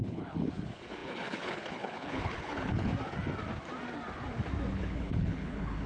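Excited sled dogs barking and yelping, loud for a moment at the start and then faint and distant for the rest.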